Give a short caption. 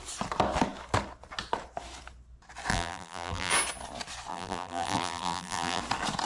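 Small paperboard box being torn open by hand.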